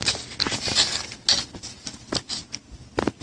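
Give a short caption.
A child's pogo stick clicking and rattling against an asphalt driveway in short runs of bounces, with scattered single clicks in between.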